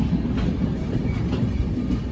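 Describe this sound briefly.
Indian Railways sleeper-class coach running at speed, heard from its open doorway: a steady rumble of the wheels on the track.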